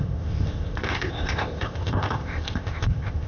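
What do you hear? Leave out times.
Hand-work noises on a truck: metal parts knocking, clicking and scraping as a brake booster assembly and its brackets are handled and worked into position.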